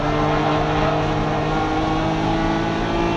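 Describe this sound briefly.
BMW E46 race car's engine at track speed, heard from inside the cockpit: the revs climb and fall through the gears, with sharp jumps in pitch at about three gear changes.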